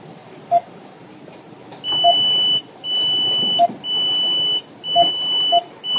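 Respiration monitor's apnea alarm sounding: five long, steady high-pitched beeps, starting about one and a half seconds in, as the time since the anesthetized dog's last detected breath runs past the set limit. A few short, lower blips from the monitoring equipment come in between.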